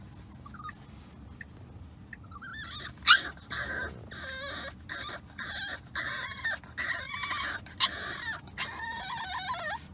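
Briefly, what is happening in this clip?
French bulldog puppy whining and whimpering in distress on a car ride. A few faint whimpers come first.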